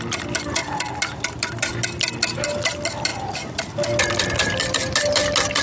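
Wire whisk beating eggs in a stainless steel bowl, its wires clicking against the metal in a rapid, even rhythm of several strokes a second. It grows louder about three and a half seconds in.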